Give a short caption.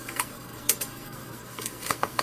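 Typing on a computer keyboard: scattered key clicks at an uneven pace.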